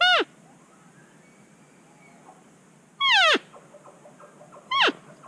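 Cow elk mews: four short calls, each sliding quickly down in pitch, the loudest about three and a half seconds in.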